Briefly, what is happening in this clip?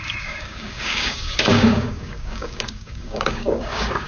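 Knife cutting and scraping as an armadillo's bony shell is worked free of the carcass like a hide, in scattered clicks and rasps.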